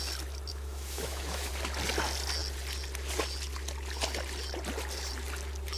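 Water sloshing and trickling with irregular rustles and small knocks, during the retrieval of a carp just shot with a slingshot dart.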